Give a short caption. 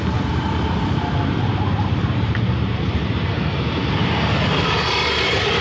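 Steady low traffic rumble, with one vehicle passing close by.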